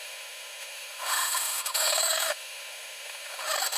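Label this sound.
hand tool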